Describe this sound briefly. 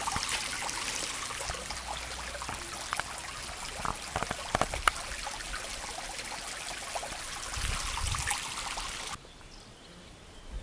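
Small stream running with a steady rushing hiss, with a few light knocks over it.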